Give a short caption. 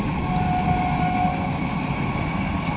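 Passenger train running at speed, heard from inside a carriage with the window open: a steady rumble of wheels on the rails.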